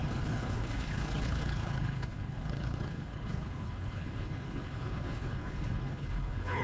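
Steady road traffic noise, engines and tyres, with one short vehicle horn honk near the end.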